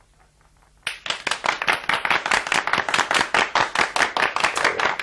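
Applause: a burst of many hands clapping that starts suddenly about a second in.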